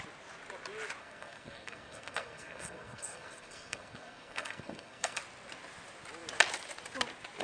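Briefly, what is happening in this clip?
Skateboards on a concrete skatepark: sharp, irregular clacks as boards hit and land on the concrete.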